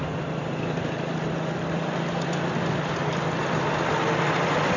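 Yamaha 125Z single-cylinder two-stroke motorcycle engine running steadily on the move. One steady engine note sits under a constant rush of noise, growing a little louder toward the end.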